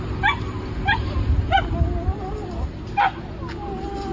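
A dog gives four short, high yelps with a thin whine in between. It is crying and whining from inside the van while monkeys are fed nearby.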